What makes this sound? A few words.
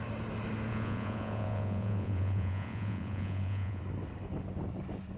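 airplane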